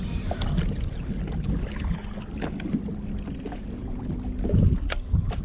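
Wind and water lapping around a small fishing boat, a steady low rumble, with a few small clicks and taps as fishing tackle is handled.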